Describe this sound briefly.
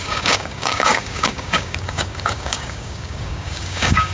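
A metal spade cutting into grassy, root-filled soil, with irregular crunching and scraping strokes as it slices turf and turns earth over.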